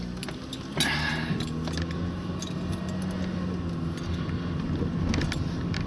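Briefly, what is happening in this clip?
A car's engine running and road noise heard inside the cabin while driving.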